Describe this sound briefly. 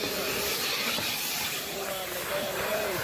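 Quarters clicking into the coin slot of a coin-operated car wash vacuum, a few separate clicks.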